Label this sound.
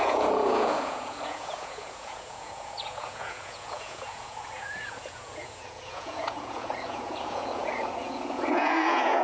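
elephant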